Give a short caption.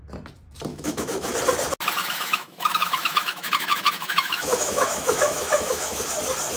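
Cut end of a grey PVC pipe being rubbed on a sheet of sandpaper to sand the edge smooth.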